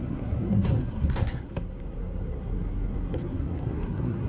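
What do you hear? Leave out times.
Steady engine and tyre noise of a moving car, heard from inside the cabin.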